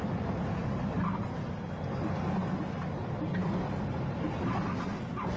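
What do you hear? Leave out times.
A light aircraft's engine droning steadily as heard inside the cockpit.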